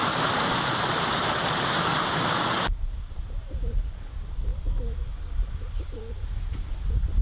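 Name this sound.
weir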